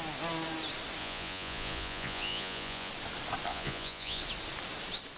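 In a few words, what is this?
insect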